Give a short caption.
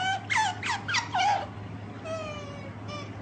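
Otter squeaking in a string of short, high-pitched calls, many of them falling in pitch.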